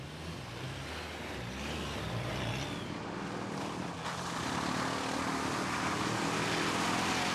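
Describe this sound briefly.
Engines of custom-built off-road mud buggies revving hard, the pitch climbing and dropping again and again as the wheels churn through deep mud.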